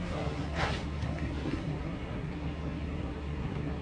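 Scania K410IB double-decker bus running at low speed, heard from inside the upper deck as a steady low drone with a faint steady tone above it. A brief hiss rises about a second in.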